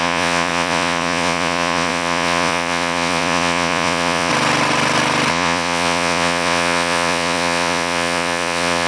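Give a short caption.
2020 YARDMAX YG1650 walk-behind lawn mower's Rato overhead-valve engine running steadily at an even speed, with some crackling and popping that the owner puts down to water sprayed into the exhaust while degreasing.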